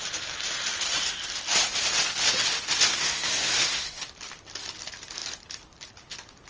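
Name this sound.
plastic bag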